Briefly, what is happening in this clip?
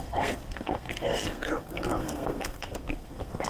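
A person chewing and biting food, with wet mouth sounds and many short clicks and smacks throughout.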